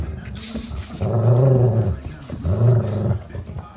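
Dog growling in play while tugging at a child's hood: a short growl, then two long grumbling growls.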